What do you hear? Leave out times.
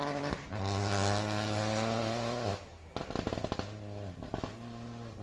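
Rally car engine at full speed passing by, the revs climbing and dropping again and again.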